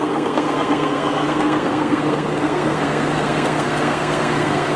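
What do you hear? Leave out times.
Polamco gear-head engine lathe running with its spindle and chuck turning: a steady mechanical hum of the headstock gearing and motor.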